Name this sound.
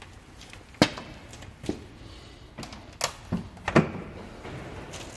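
handling noise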